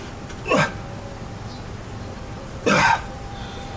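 Two short, forceful exhalations from a man, about two seconds apart, each a breathy grunt falling in pitch: exertion breaths during kettlebell lifts.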